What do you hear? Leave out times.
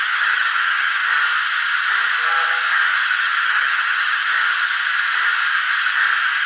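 Steam sound from an ESU LokSound V4.0 decoder's R class sound project, played through a model locomotive's speaker.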